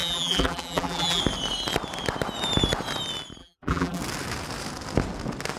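Fireworks going off: a dense run of sharp bangs and crackles with several short whistles falling in pitch. The sound drops out briefly about three and a half seconds in, then more bangs and crackling follow without the whistles.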